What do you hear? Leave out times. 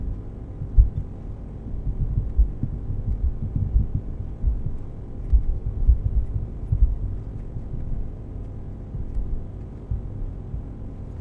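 Soft, uneven low thuds and rumble from movement while writing with a marker on a glass board, with a few faint clicks.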